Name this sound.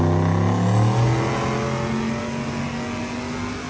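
truck engine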